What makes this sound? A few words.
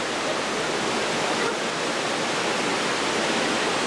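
running water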